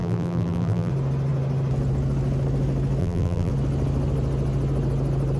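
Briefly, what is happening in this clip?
Robinson R44 helicopter in flight: its rotor and six-cylinder Lycoming piston engine make a steady, unbroken drone with a strong low hum.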